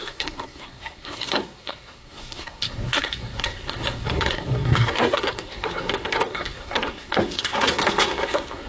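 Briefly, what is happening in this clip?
Dog chewing and crunching meat and bone scraps from a woven bamboo tray.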